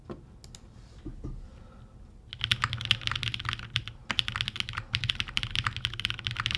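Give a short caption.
Typing on a gasket-mounted Hyphen mechanical keyboard with lubed Kailh Brown-stem switches in MX Black housings, an aluminium half plate and GMK doubleshot ABS keycaps. A few single key presses first.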